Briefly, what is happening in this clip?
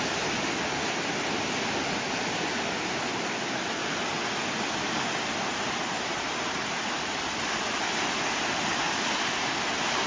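Steady rushing noise of choppy open water, with a faint steady tone underneath.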